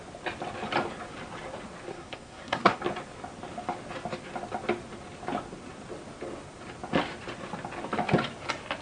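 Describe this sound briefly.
Hands handling a cardboard box and twisting wire through holes in it.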